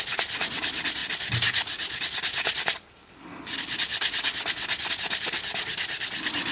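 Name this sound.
sandpaper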